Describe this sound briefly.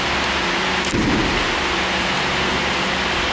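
Kendo kiai: long, loud yells from fighters in a bout, four of them.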